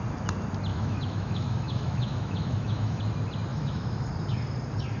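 A bird singing a run of short falling notes, about three a second, then two longer falling notes near the end, over a steady low hum.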